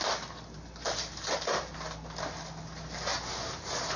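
Packing wrap being pulled apart and unwrapped by hand: a few sharp crinkles in the first two seconds, then softer rustling.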